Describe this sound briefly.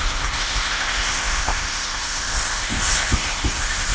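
Spices and chillies frying in hot oil in a black pot, sizzling with scattered crackles as a spoon stirs them.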